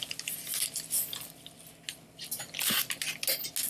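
Irregular light clicks, taps and rustles of food and containers being handled while a salad is put together, with a quieter spell in the middle.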